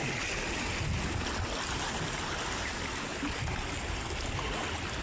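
Sea waves washing against a rock breakwater, with wind rumbling unevenly on the phone's microphone.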